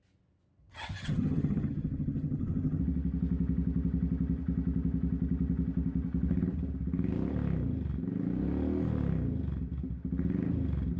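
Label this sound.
motorcycle exhaust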